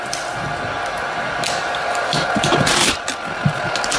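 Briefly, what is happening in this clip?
Aluminium foil tape being pulled off the roll, torn and crinkled and pressed down by hand: an irregular scatter of crackles, rips and taps over a steady background hum.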